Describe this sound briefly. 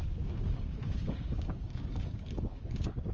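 Wind buffeting the camera's microphone out on open water, a heavy, rumbling noise throughout.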